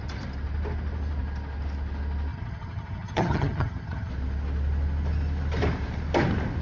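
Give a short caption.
Autocar ACX garbage truck with a Heil front-loader body and Curotto Can arm.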